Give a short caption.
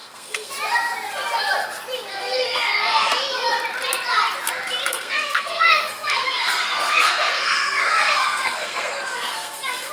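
Several children's voices overlapping throughout: shouting, calling and chattering as they play.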